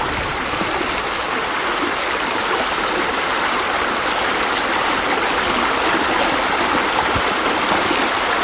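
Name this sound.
water feature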